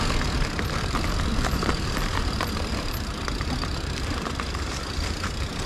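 Mountain bike being ridden through overgrown brush: a steady low rumble of tyres on the trail, with many scattered sharp clicks and snaps as twigs and branches brush the bike.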